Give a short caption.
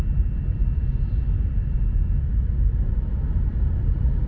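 Cabin noise inside an E6-series Komachi Shinkansen running at about 316 km/h.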